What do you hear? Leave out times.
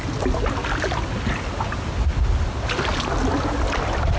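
Canoe being paddled through still floodwater: irregular paddle dips and splashes with dripping water, and scattered small knocks and a few low thuds.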